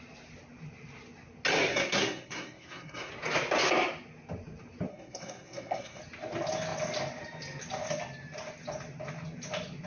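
Kitchen tap water running in two short rushes as things are rinsed under it, then dishes and utensils clinking and knocking lightly in the sink as they are washed.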